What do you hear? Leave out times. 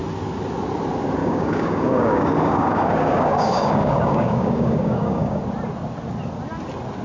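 A passing engine.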